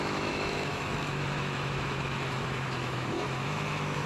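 Small motorcycle engine running at a steady cruising speed, a constant low hum with wind and road noise over it.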